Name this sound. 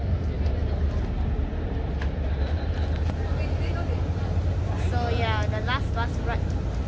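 bus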